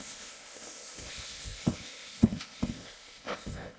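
Steel tape measure being run out across a plywood board: a steady hiss for about four seconds that stops abruptly, with a handful of dull knocks in its second half.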